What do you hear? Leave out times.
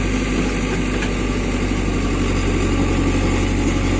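JCB 3DX backhoe loader's diesel engine running steadily while the rear backhoe arm digs in rocky soil.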